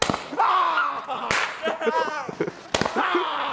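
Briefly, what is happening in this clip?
Firecrackers going off in a string of sharp cracks, about nine of them at uneven intervals, between loud stretches of people shouting and shrieking.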